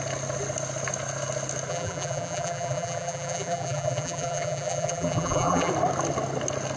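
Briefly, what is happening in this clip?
Underwater recording on a coral reef.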